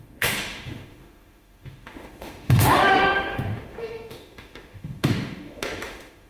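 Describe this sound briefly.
Naginata players shouting kiai during a bout. Several loud yells sound.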